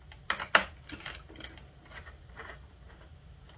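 Light clicks and ticks of hands handling wires and spade terminals at a power supply's screw terminal strip. Two sharper clicks come under a second in, then fainter scattered ticks.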